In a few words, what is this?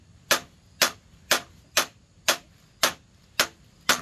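bamboo chopping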